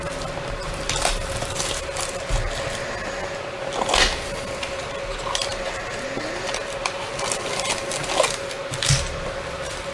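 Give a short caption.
Clear cellophane shrink-wrap being torn and crinkled off a sealed trading-card hobby box, heard as scattered sharp crackles and taps with a few low knocks of the box.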